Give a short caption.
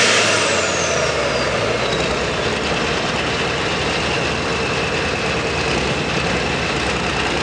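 Modified pulling tractor running flat out under load.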